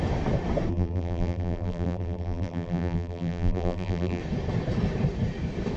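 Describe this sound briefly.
Passenger coach of the 12993 Gandhidham–Puri Superfast Express running at speed, its wheels rumbling steadily on the rails.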